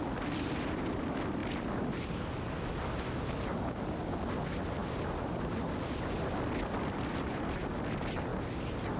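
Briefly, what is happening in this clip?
Wind buffeting the microphone of a camera mounted on a moving BMW F800 motorcycle, loud and unsteady, with the bike's engine and road noise underneath.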